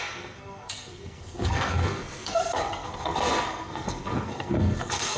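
Plastic parts of a manual meat grinder clicking, knocking and sliding against each other as they are handled and fitted together, in irregular knocks and scrapes.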